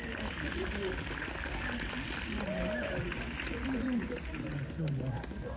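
Murmur of a crowd: several voices talking at once, none of them clear, with scattered light clicks.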